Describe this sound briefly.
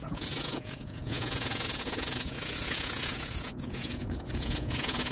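Sandpaper rubbed by hand in rapid back-and-forth strokes over the rusty metal tube of a motorcycle engine guard, scraping off the rust, with a few short pauses.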